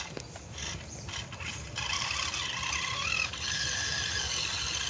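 Toy RC monster truck's small electric motor and plastic gearbox whining in on-off spurts as it drives through shallow muddy water, with the whine rising in pitch for a moment near the middle.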